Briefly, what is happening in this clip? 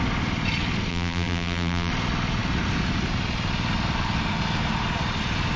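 Farm machinery engine idling steadily.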